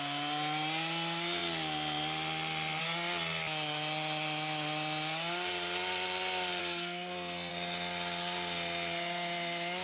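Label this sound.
chainsaw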